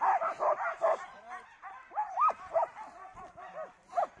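Sled dogs barking and yelping: a dense run of short yips in the first second, then spaced-out high yelps and whines with rising and falling pitch, and another loud yelp near the end.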